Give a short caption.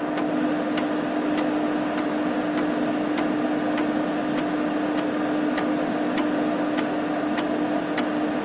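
The 3.5-inch drive of an Epson SD-800 floppy unit is reading a 720K disk track by track in a linear verify.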